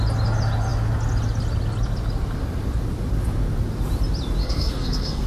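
Outdoor ambience of low, steady wind rumble on the microphone, with faint bird chirps: a short run near the start and another about three and a half seconds in.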